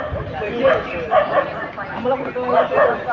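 Background chatter of people's voices, the words unclear.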